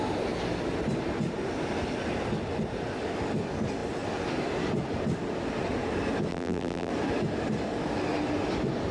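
Hamburg U-Bahn train running past, a steady rolling rumble with wheels clicking over the rail joints in pairs, a pair a little more than once a second.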